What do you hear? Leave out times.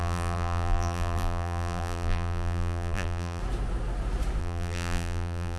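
BART Legacy Fleet train car running, heard from inside the cabin: a steady low rumble of the wheels on the track with scattered sharp clicks and knocks.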